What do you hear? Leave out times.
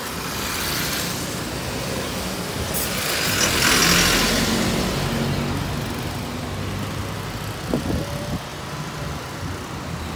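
Road traffic on a busy city avenue: cars and buses passing.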